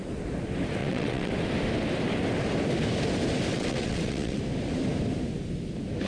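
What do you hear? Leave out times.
Ocean waves breaking and washing on a shore.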